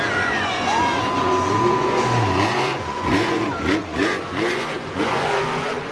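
Monster truck's supercharged V8 engine revving hard and repeatedly, its pitch rising and falling in quick blips over a steady crowd din.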